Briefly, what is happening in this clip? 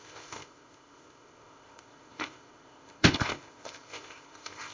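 Packaging crinkling and rustling as a mailed package is unwrapped by hand, with several sharp knocks.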